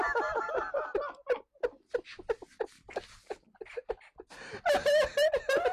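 A man laughing, first in a run of short bursts, then louder and higher-pitched near the end.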